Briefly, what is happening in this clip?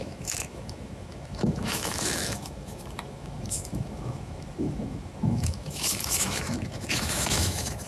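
Small plastic model-kit parts being handled and fitted.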